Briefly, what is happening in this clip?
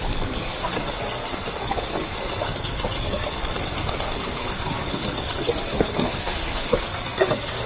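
Underwater hydrophone sound of southern resident killer whales (J Pod): trains of echolocation clicks sound over a steady hiss of sea noise.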